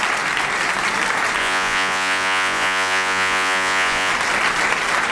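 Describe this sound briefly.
Large audience applauding steadily, with short high whistles and voices calling out above the clapping.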